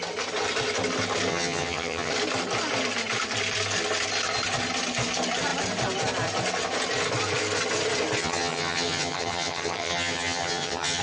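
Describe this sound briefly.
A Nepali shaman's dhyangro, a handled frame drum, beaten in a fast, steady roll, with brass bells on his costume jingling as he dances.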